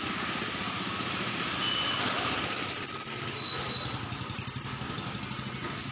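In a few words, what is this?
sewing machine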